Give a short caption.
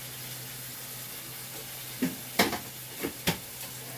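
Wooden spatula knocking against a metal cooking pot of simmering fiddlehead fern curry.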